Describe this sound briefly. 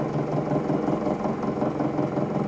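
Sieg SX3.5 milling machine with a face end mill cutting a metal block: a steady motor hum under the rapid chatter of the cutter's teeth.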